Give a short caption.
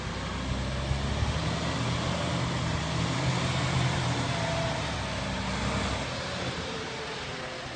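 Cummins diesel engine of a Terex TR35 rigid rock truck running as the truck moves off.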